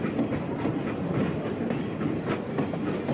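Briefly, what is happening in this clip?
The Edison steam locomotive and its train running, with a rapid rhythmic clatter of exhaust beats and wheels on the rails over a steady steam hiss.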